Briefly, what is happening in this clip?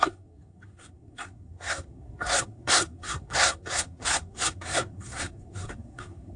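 Putty knife scraping across a plaster wall in quick runs of short strokes, spreading and smoothing wall putty over a damaged patch.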